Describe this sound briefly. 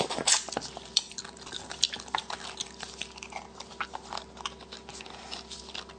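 Close-miked mouth sounds of eating braised beef bone marrow: wet chewing and sucking, marrow slurped from the hollow bone, coming in irregular bursts with pauses between.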